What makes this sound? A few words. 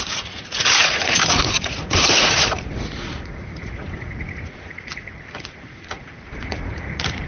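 rustling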